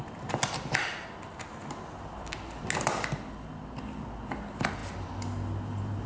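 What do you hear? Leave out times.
Staples being pried and pulled out of an ATV seat's plastic base with pliers.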